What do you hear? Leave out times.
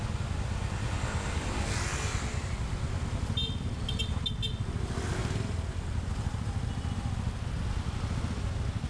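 Motorcycle engines idling in stopped city traffic, a steady low rumble.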